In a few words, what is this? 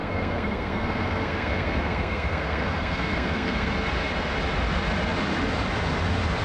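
jet engine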